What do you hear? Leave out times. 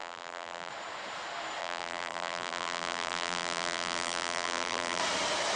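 Freightliner freight locomotive hauling a container train through a station at speed, a rushing, engine-laden rumble that grows steadily louder as it approaches and stays loud as the locomotive and container wagons pass close by.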